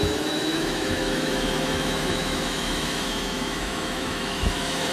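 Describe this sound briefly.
Roomba robot vacuum running.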